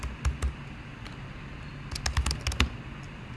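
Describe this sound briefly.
Computer keyboard typing in short bursts of keystrokes with pauses between them, over a faint low steady hum.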